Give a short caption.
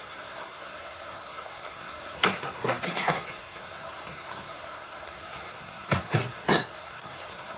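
Sliced vegetables sizzling steadily in an aluminium pot.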